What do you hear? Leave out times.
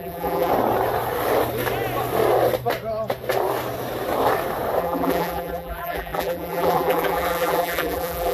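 Skateboard wheels rolling on a concrete bowl, the roar swelling and fading in waves as the skater carves up and down the transitions.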